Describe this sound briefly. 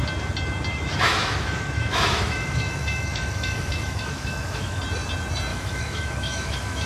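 Steam train running slowly on the track.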